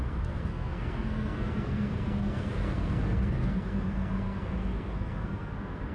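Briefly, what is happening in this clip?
Road traffic: vehicle engines running in a steady low rumble.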